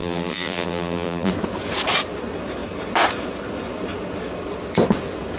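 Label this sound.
metal tools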